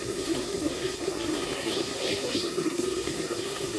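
Short bird chirps repeated a few times, clustered about two seconds in and again near the end, over a steady background noise.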